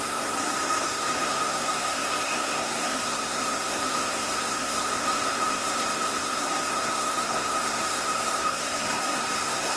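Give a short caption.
CNC milling machine cutting a billet snowmobile clutch helix with an end mill: steady machine running noise with a high, even cutting whine.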